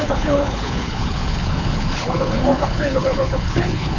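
Street ambience: a steady low traffic rumble with people's voices talking over it.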